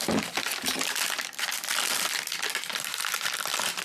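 Silver foil blind bag crinkling loudly as it is handled and worked open by hand.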